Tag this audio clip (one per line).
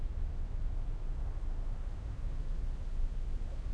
Field-recording
Nature
Birds